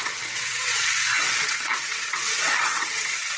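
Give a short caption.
Chopped onions sizzling in hot oil in a frying pan while a spatula stirs and scrapes them.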